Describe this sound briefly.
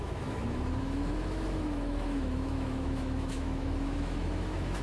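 Scania CN280UB city bus driving, heard from inside its cabin.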